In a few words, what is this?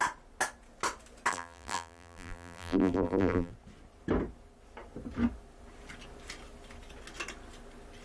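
conch shell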